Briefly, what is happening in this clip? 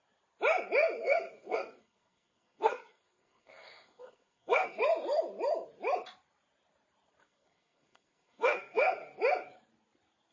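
Stray dogs barking in short bursts of four or five quick barks.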